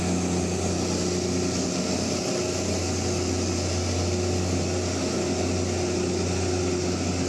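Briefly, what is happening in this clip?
Philippine National Railways diesel train running.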